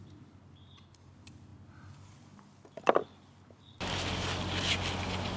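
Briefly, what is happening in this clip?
A broad cleaver-like knife scraping bark strips against a wooden chopping block.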